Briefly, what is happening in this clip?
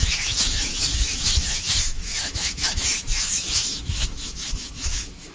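Bare hands rubbing together close to a microphone: a continuous dry swishing made of many quick strokes.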